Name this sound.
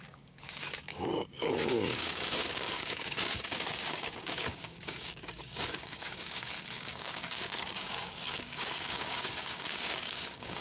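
paper wrapper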